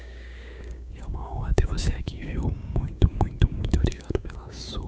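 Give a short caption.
Close, unintelligible ASMR whispering right at the microphone, broken by many short, sharp clicks.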